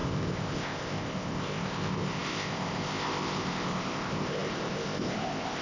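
Small waves washing up a sandy beach, a steady rushing surf with no single crash standing out. A steady low drone runs underneath.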